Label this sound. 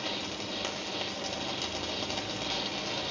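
welding arc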